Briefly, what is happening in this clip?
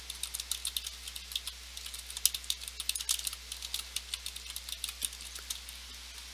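Typing on a computer keyboard: faint, quick runs of key clicks with short pauses between words, over a low steady hum.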